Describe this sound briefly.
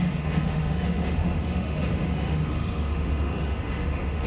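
The electric motor of a key-cutting bench machine runs with a steady whir over a low hum.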